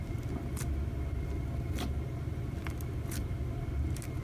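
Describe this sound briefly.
Thick scented slime packed with small plastic beads being kneaded and pressed by hand, giving irregular crunchy crackles and clicks. A steady low hum runs underneath.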